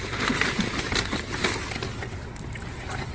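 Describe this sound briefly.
Plastic bags and packaging rustling and crinkling as a purse and a snack bag are rummaged through.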